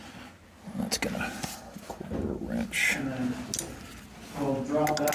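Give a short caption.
Sharp metallic clinks and knocks of a wrench and steel hydraulic hose fittings being handled and tightened in a cramped space under a machine.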